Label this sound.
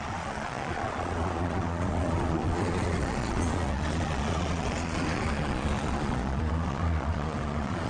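road traffic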